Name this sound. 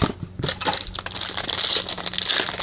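plastic wrapper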